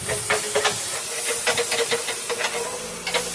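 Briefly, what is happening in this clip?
A thick mixture sizzling in a frying pan on a gas stove, with a steady hiss, while a spatula stirs and scrapes it, giving many sharp knocks and clicks against the pan.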